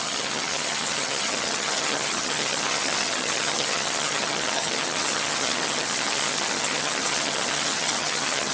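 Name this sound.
rain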